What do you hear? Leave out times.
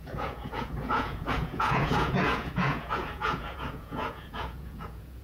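Labrador retriever panting.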